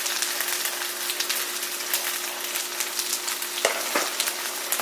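Pot of sour soup simmering on the stove: a steady hiss of many small bubbles popping at the surface, not yet at a rolling boil. A faint steady hum underneath stops about three and a half seconds in, with a light knock.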